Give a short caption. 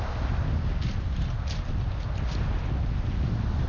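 Wind buffeting the microphone, a loud steady low rumble.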